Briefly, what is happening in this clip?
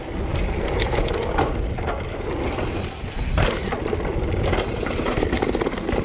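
Mountain bike riding fast down a dirt and gravel trail: a steady rush of tyre and wind noise with frequent rattles and knocks from the bike over bumps.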